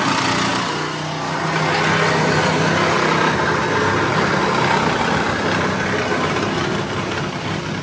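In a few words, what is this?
reciprocating saw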